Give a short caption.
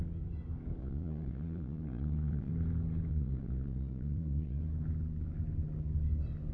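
Steady low hum of a running motor, holding an even pitch throughout.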